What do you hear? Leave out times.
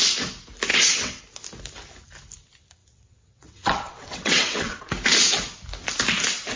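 Hands kneading, stretching and pressing a large lump of glossy slime: sticky squelches and clusters of crackling clicks in bursts.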